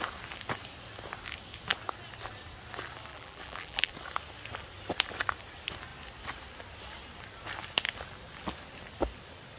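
Footsteps on a dirt woodland path strewn with leaves and twigs: an irregular run of soft crunches and clicks.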